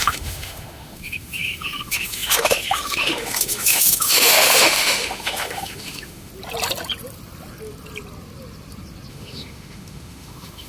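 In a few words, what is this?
water splashing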